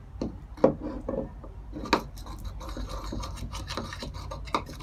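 Metal spoon scraping and stirring pink glue-and-laundry-detergent slime in a plastic bowl as it thickens. A few knocks of the spoon against the bowl in the first two seconds, then steady scraping and rubbing from about two seconds in.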